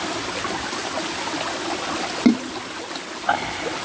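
Small mountain stream trickling steadily over rocks, with one sharp knock about halfway through.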